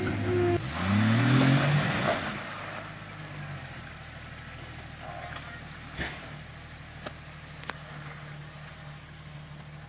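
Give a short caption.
Jeep Cherokee XJ engine working hard under load as the truck crawls up a rock ledge, its revs shifting.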